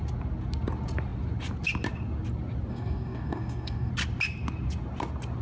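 Tennis ball being struck by racquets and bouncing on a hard court: a handful of sharp pops, some with a brief ringing ping, coming in pairs about one and a half seconds in and about four seconds in, then one more near the end. A steady low hum lies underneath.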